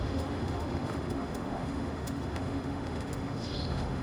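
Railway level crossing warning equipment sounding with the barriers down and the red light lit: a run of short, sharp clicks over a steady low hum. A short falling bird chirp comes near the end.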